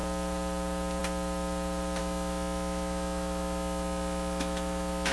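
Steady electrical mains hum: a low buzz with a stack of higher overtones. A few faint ticks are heard, and a brief soft rush of noise comes near the end.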